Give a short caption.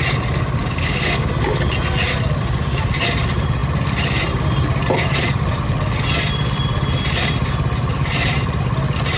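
Motor-driven sugarcane juice crusher running.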